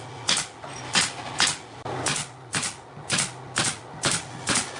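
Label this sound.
nail gun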